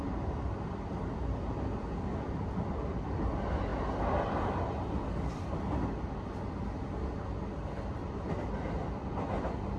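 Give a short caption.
Running noise of a JR East E129-series electric train heard from inside the car: a steady low rumble of wheels on rail, with a few faint knocks.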